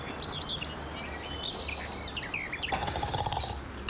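Small birds chirping and twittering over a steady low background hum. Near the end comes a short rasping noise.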